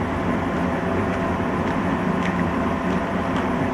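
Steady low room hum and hiss, with a few faint light clicks from the dolls and camera being handled.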